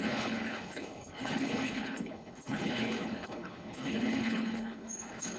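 Metal lathe chuck and spindle turned by hand in repeated part-turns to drive an M5 tap, hand-tapping a thread. Each stroke brings a swell of mechanical noise with sharp clicks, about four strokes roughly a second and a half apart.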